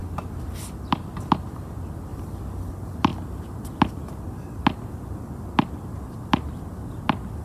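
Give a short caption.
Tennis balls being struck by rackets and bouncing on the court. About nine sharp pops come at uneven intervals.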